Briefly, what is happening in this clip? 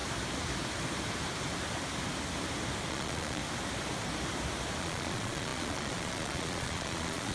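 Waterfall cascading over tiered rock ledges: a steady, unbroken rush of water.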